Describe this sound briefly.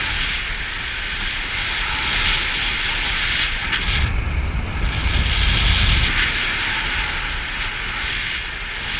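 Airflow of a paraglider in flight buffeting the microphone: a steady rushing hiss.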